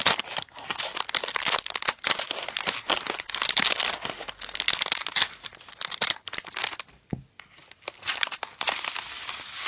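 Plastic wrapper of a Kracie Poppin' Cookin' candy kit crinkling and crackling as it is cut open with scissors and handled, with many sharp clicks and one low knock about seven seconds in.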